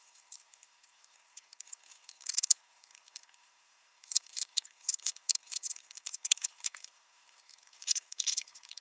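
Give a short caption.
Hand work on a wooden boat hull.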